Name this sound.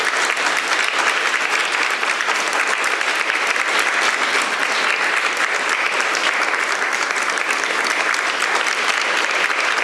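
applause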